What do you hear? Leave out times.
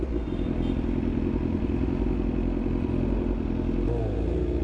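BMW S1000R's inline-four engine running under way.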